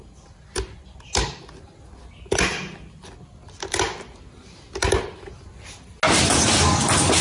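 Five sharp clicks and knocks, about a second apart, as parts are fitted onto a table fan's painted metal motor housing by hand. About six seconds in, a loud steady background noise cuts in suddenly.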